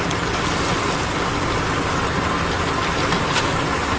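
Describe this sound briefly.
A boat motor idling steadily.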